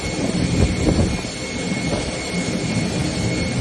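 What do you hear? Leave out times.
Airliner jet engines running as a flydubai Boeing 737 taxis through floodwater.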